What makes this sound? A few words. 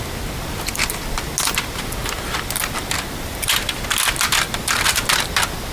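plastic tube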